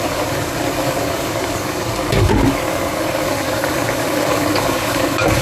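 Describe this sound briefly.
Diced chicken sizzling in hot oil in a coated pan while a spatula stirs it, with several sharp knocks and clatters against the pan.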